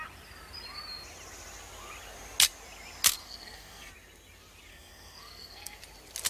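Birds calling in forest, with a few short arched chirps early on and brief high whistled notes that step downward, repeated several times. Sharp clicks cut through, two in the middle about half a second apart and a quick pair near the end, louder than the birds.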